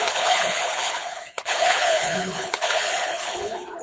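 Twin small electric motors of a toy RC speed boat running with the boat held out of the water, propellers spinning in the air: a buzzing whine whose pitch keeps wavering up and down, with a short dip about one and a half seconds in.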